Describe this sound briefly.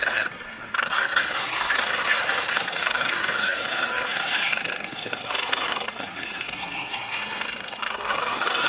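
Garbled, warbling voice audio over a video-conference link.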